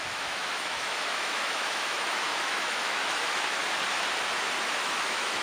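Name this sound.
rain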